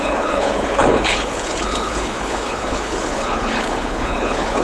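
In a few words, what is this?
wash brush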